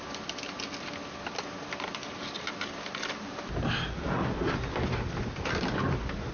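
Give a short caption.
Light, quick ticks and clicks of stiff wire and cable being handled.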